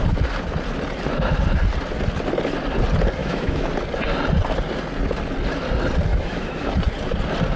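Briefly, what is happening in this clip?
Mountain bike riding over a rough dirt forest track, heard from a camera mounted on the bike: a continuous rumble of tyres on dirt with frequent knocks and rattles as the bike goes over bumps.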